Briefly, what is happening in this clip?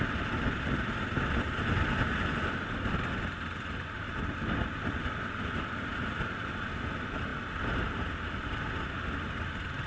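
Dirt bike engine running steadily while the bike rides along.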